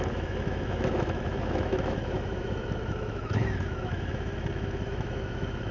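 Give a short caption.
Honda Africa Twin's parallel-twin engine pulling up through the revs.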